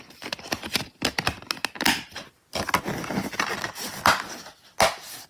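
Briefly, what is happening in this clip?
Plastic DVD case being handled: a run of clicks and plastic rattles as the disc is pressed onto the case's centre hub and the case is closed. There are three louder snaps.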